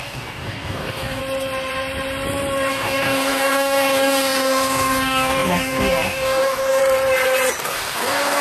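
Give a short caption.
Feilun FT012 RC racing boat's brushless motor whining at speed: a steady high-pitched tone that dips and returns several times as the boat slows and speeds up again.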